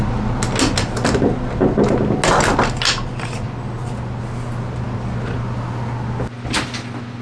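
Knocks and clatter of metal bar clamps and a wooden hive box being handled on a wooden workbench, with a scraping slide about two seconds in. After that a steady low hum continues, with one more knock near the end.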